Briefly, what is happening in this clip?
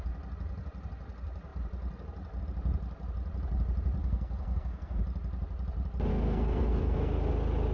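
Stand-on mower's small engine idling with a steady low drone.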